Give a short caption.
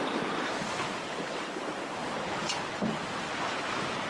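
Wind and waves rushing along a sailboat's hull while under sail, with wind buffeting the microphone; the noise swells and eases with the passing waves.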